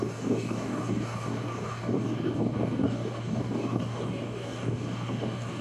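Vehicle engine running with a steady low hum under uneven rushing road and wind noise, heard from on the move close behind a JCB 3DX backhoe loader.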